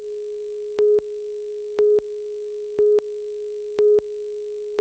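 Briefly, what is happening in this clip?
Videotape countdown leader tone.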